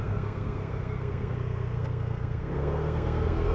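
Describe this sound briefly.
Yamaha motor scooter engine heard from the rider's seat.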